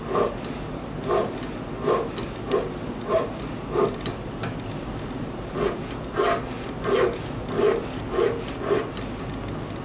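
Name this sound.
needle file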